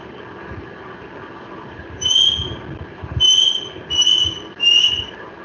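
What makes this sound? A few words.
whistle tone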